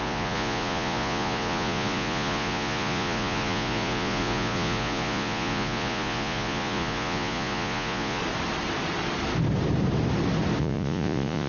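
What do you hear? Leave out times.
Steady hiss of rain and wind.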